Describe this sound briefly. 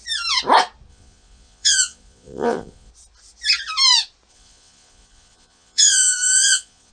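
A yellow rubber squeaky ball is squeezed repeatedly at a dog's face: several short high squeaks, some falling in pitch.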